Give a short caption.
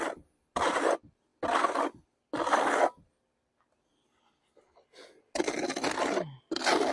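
Wet concrete being scraped out of a plastic mixing tub into a post hole.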